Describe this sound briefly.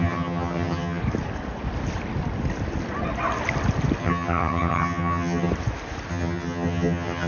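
Wind buffeting the microphone in uneven low gusts, with a few heavier thumps.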